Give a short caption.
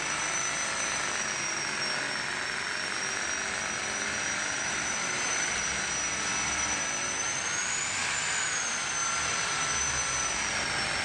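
Electric machine polisher with a red pad running steadily on car paint during paint correction. Its high motor whine wavers slightly in pitch as the load on the pad changes.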